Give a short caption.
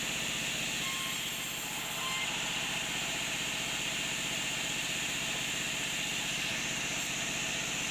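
Large vertical bandsaw running and cutting lengthwise through a teak log, a steady whine of blade and machine over the rasp of the cut. Its tone shifts a couple of times as the log is pushed through.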